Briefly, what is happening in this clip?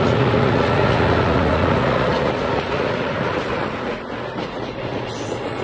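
Sagano Scenic Railway Torokko train running, its wheels clicking over the rail joints, over a steady low drone from the DE10 diesel locomotive.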